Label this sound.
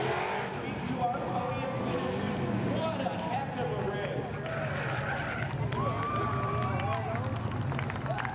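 race car engine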